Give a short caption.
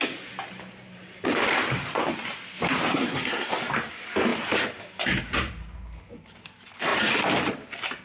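Metal door hardware being worked: stainless lever handles pressed and released and the mortise latch clicking and rattling in an irregular run, with a couple of low thuds as the door moves against its frame.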